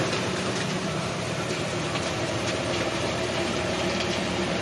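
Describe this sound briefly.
John Deere 5050 D three-cylinder diesel tractor engine running steadily under load while it drives a rotavator through wet paddy mud.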